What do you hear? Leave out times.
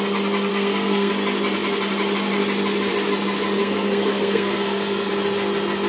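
Samsung front-loading washing machine on its spin cycle.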